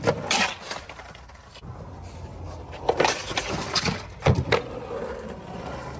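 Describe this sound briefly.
Skateboard clattering and slamming on concrete and a plywood kicker ramp as the skater bails.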